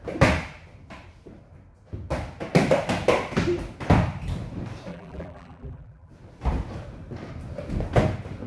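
Taekkyon sparring: gloved strikes and kicks landing on padding and bodies, and feet stepping and stamping on a wooden floor, as sharp thuds at irregular intervals, with a quick flurry of hits around two and a half to three and a half seconds in.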